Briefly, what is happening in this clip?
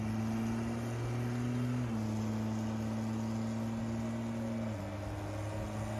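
A Dodge Cummins inline-six turbo-diesel makes a full-throttle chassis-dyno pull on nitrous.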